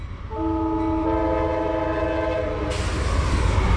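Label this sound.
passenger train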